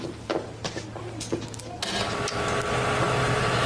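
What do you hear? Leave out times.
Large electric fan starting up: a low hum and a few clicks as its controls are worked.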